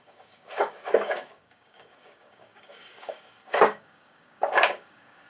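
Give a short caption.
Cords pulled through the holes of a wooden plate and handled among wooden toggles in a wooden box: a series of short rubbing and scraping sounds.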